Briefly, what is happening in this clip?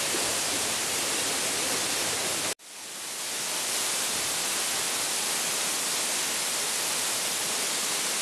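Steady rushing of a stream and waterfall, an even hiss.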